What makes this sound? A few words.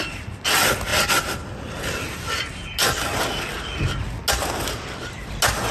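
shovel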